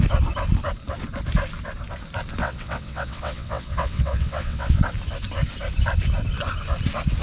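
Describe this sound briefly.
A dog panting rapidly and evenly, heard close up from a camera strapped to its own back, over a low rumble of the mount jostling with its stride.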